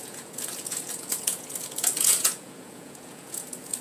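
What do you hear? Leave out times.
Irregular crinkling of a clear plastic plant sleeve and light clicks of small plastic pots being handled and set down.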